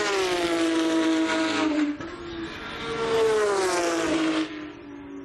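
Race cars passing at speed on the circuit, one after another: two loud engine passes, each note rising then falling in pitch as the car goes by, then a fainter engine note trailing off near the end.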